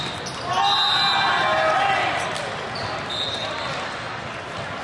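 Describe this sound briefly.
Indoor volleyball match in a large echoing hall.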